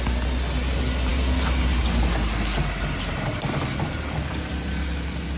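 Small kei mini truck engine running at low speed as the truck creeps downhill, a steady low hum that swells slightly about one and a half seconds in, with a few light clicks.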